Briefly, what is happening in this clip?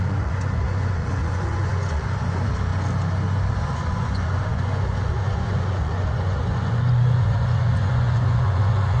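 V12 diesel engine of a T-55-based armoured recovery tank running as it drives across the field.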